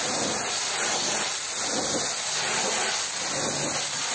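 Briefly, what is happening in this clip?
High-pressure washer jet spraying the rear doors and bumper of a box trailer, a steady hiss of water striking the panels.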